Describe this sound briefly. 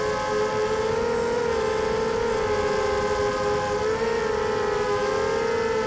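FPV racing quadcopter's brushless motors and propellers whining, heard from the onboard camera; several close pitches rise and fall together as the throttle changes.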